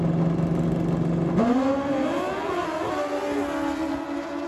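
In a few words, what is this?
motorcycle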